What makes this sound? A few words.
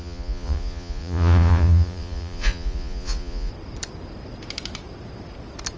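tripod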